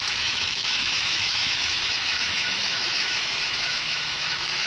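Steady rolling hiss of small metal wheels on HO-scale rail, heard from a camera car riding on the moving model train, with a few light clicks in the first half-second.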